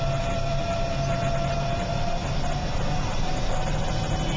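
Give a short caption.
Vehicle engine running at low speed as it drives slowly, a steady low rumble with a thin steady whine over it.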